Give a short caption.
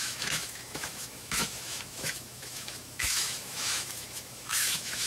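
Bread dough being kneaded by hand on a floured mat: faint, irregular soft thumps as the dough is pressed down.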